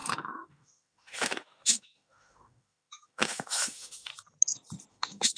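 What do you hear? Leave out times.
Irregular short bursts of crunching, rustling noise picked up by an open microphone on a video call, with brief quiet gaps between them.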